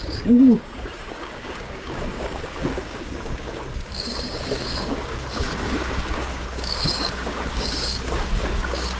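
Wind buffeting the microphone over small waves lapping the shore, with a brief voiced exclamation about half a second in. From about four seconds in, a spinning reel whirs in short spurts as line is reeled in on a hooked fish.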